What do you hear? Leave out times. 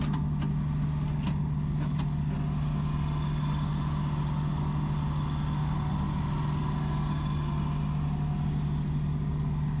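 Kubota SVL75-2 compact track loader's diesel engine running steadily at working speed.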